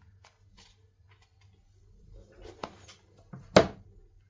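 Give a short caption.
Small taps and light crinkles as stickers and small toy pieces are handled.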